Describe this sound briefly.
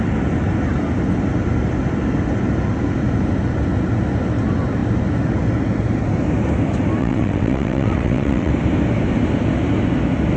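Steady, loud cabin noise of a jet airliner in cruise flight: an even, deep rumble of engines and airflow heard from inside the cabin.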